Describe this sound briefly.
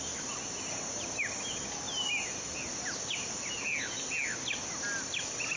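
A steady, high insect drone.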